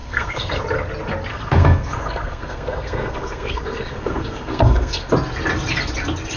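Water running down a newly connected plastic sink waste pipe and trap during a leak test. A steady wash of water sound, broken by sharp knocks about one and a half and four and a half seconds in.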